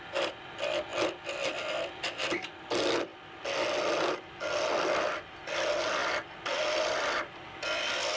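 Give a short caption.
Wood lathe spinning a purpleheart pen blank while a hand-held turning tool cuts it, giving a rasping sound of the cut, sped up to double speed.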